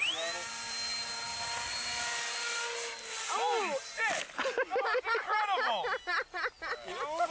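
RC plane's motor and propeller spooling up with a quickly rising whine as the plane is hand-launched, then holding a steady high whine at full throttle. About four seconds in, the plane noses into the ground: the whine cuts off with a sharp knock, and voices follow.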